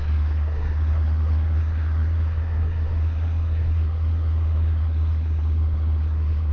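Motorhome driving along a road: a steady low drone of engine and road noise with no change in speed or pitch.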